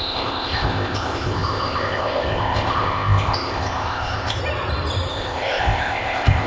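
Basketball game sounds on a hardwood gym floor: short, high sneaker squeaks, one right at the start and a few more scattered through, with a ball bouncing. Under it runs a steady din of voices echoing in a large gym hall.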